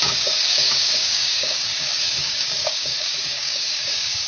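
Chopped onions, tomatoes and cashews sizzling in hot oil in a nonstick frying pan while a wooden spatula stirs them. A steady high hiss runs underneath repeated short scrapes and taps of the spatula against the pan.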